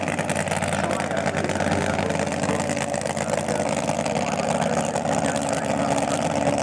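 Drag-racing funny car engine idling steadily.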